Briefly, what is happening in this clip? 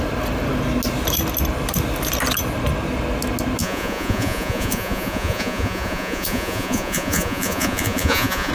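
Small, irregular metallic clicks and ticks of a precision screwdriver working the tiny screws inside an iPhone, with small parts being set down, over a steady low hum.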